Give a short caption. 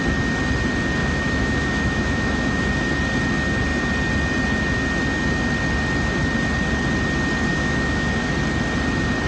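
Aircraft cabin noise: the steady, loud drone of the engines and rushing air, with a constant high whine over it, heard from inside the plane.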